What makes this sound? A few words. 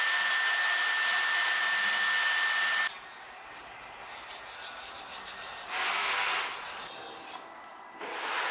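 woodworking machine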